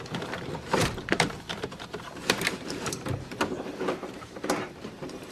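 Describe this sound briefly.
Handling noise of installation work: carpet and a plastic trim panel being moved and speaker wire pulled through under the panel, giving irregular scrapes, rustles and light knocks.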